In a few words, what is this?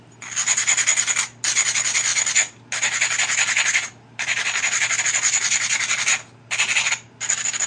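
flint knapping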